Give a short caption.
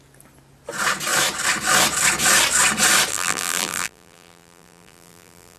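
Hook tool shaving wood from a bowl blank spinning on a pole lathe.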